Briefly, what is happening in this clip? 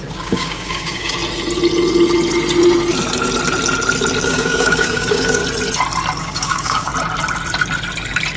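Filtered water from a kitchen filter faucet running steadily into a stainless steel insulated bottle, with a faint ringing tone that steps up in pitch as the bottle fills.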